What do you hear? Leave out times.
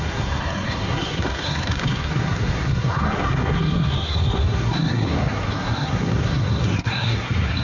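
Dense scooter and motorbike traffic: a steady din of many small engines.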